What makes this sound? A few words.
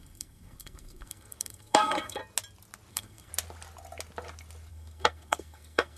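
frying pan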